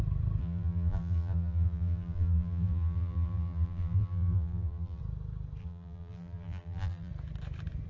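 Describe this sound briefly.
A car's engine rumbles steadily while its tyre presses and rolls over spiky squishy rubber balls on asphalt.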